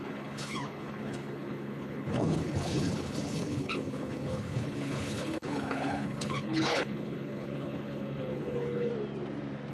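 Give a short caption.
Wheel loader's diesel engine running steadily under a bucket dump, with whines that rise and fall as the bucket is worked and several loud clunks.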